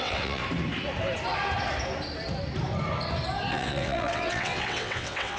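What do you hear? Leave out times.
A basketball game in a gym: a ball bouncing on the hardwood court, with many voices of players and spectators calling and talking throughout.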